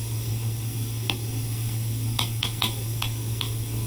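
Small sharp clicks of something handled close to the microphone: one about a second in, then five in quick succession in the second half. A steady low hum lies under them.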